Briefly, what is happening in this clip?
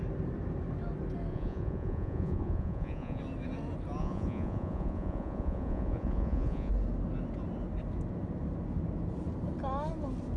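Steady low road and engine rumble heard from inside the cabin of a car moving at highway speed, with a few louder low thumps.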